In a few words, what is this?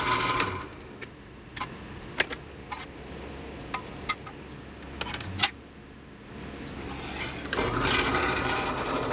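drill press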